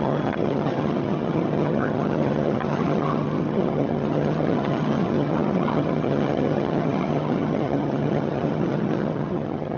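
Passenger train of bilevel coaches rolling past and away on the rails: a steady, loud run of wheel-on-rail noise.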